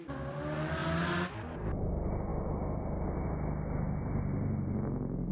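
Superbike racing along the road at full throttle, its engine note climbing steeply for about a second and a half. About one and a half seconds in it gives way abruptly to a muffled, steady low drone.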